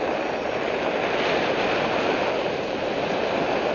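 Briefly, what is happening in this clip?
Wind rushing over the camera microphone of a paraglider in flight, a steady roar that swells and eases.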